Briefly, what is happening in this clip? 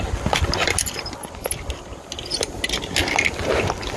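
Metal climbing hardware and tools clinking and jingling, with irregular clicks and small clanks as gear is handled.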